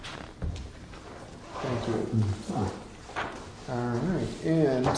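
Papers being handled and pages turned on a table, with light clicks and knocks. About a second in, a man starts speaking quietly.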